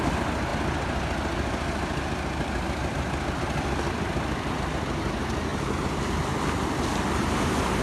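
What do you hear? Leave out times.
Old farm tractor's engine running steadily as it drives slowly along the beach and into the shallow surf, with waves washing in.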